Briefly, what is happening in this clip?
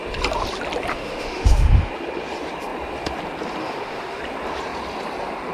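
River water flowing steadily over a rocky bed.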